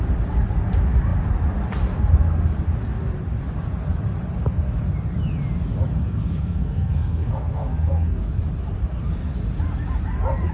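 Evening outdoor ambience: a steady high-pitched insect drone of crickets, over a constant low rumble. Faint short bird calls come about seven and a half seconds in and again near the end.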